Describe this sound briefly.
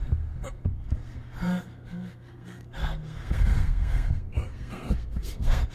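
Heavy, irregular gasping breaths of a person straining, a quick series of sharp in- and out-breaths with short pauses between.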